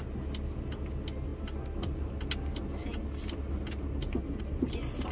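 Car driving, heard from inside the cabin: a steady low road-and-engine rumble with light, scattered clicks and ticks over it.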